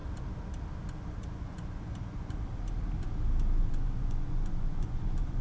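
A car's turn-signal indicator clicking steadily, about three clicks a second, heard inside the cabin over the low rumble of the car. The rumble grows louder about two and a half seconds in.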